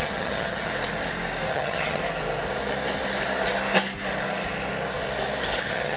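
Kenwood immersion blender running steadily while puréeing thick cooked chickpeas and tahini into hummus in a steel pot, with a single sharp knock about four seconds in.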